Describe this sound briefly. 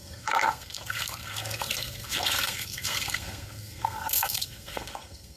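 Water sloshing and splashing in a bowl as pieces of cut fish are dropped in and rubbed clean by hand.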